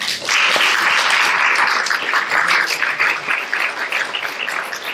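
Audience applauding. It starts about half a second in and slowly thins out toward the end.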